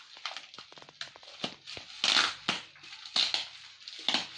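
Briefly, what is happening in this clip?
Plastic bubble wrap and packing tape crinkling and crackling as a heavily taped parcel is pulled open by hand, in many short, irregular bursts.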